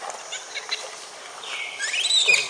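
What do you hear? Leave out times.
High animal calls over faint rustling.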